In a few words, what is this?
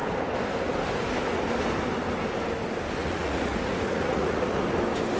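freight train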